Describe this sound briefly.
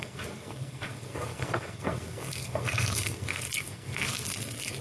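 Fingers kneading and mixing wet, water-soaked rice with mashed potato and omelette on a steel plate: soft, irregular squelching and crackling, with a few sharp clicks against the plate.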